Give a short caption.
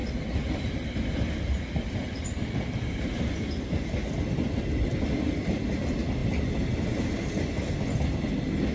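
Freight train of loaded flat wagons passing close by: steady wheel rumble with rattling clicks and a thin steady high squeal from the wheels.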